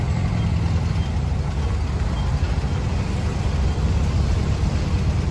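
Dune buggy engine running steadily at low cruising speed, heard from on board as a constant low drone.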